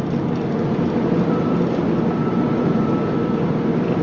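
Steady road and drive noise of a moving car heard from inside the cabin: a low, even hum with tyre hiss, and a faint thin high tone for about two seconds midway.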